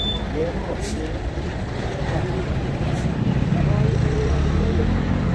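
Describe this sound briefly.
Busy street ambience: motor traffic with people talking around.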